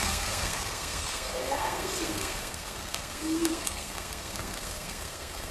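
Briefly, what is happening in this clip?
A pot of rice with pigeon peas sizzling softly over low heat, the cooking water nearly absorbed as the rice dries out.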